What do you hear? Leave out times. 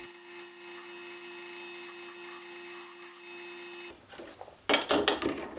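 Sieg C3 mini lathe running with a steady motor hum while a file is held against a spinning wooden pattern.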